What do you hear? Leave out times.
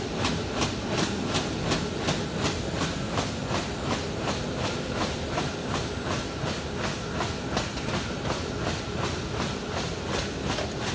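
Robinette Model 3300 HSU paper-bag tuber running.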